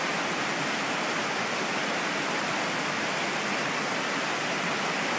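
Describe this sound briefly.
Clear spring-fed mountain stream rushing over rocks and small rapids: a steady, even rush of water with no breaks.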